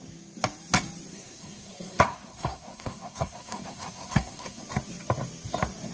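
Kitchen knife chopping cilantro on a white plastic cutting board: irregular sharp knocks of the blade hitting the board, sometimes in quick runs of several strokes.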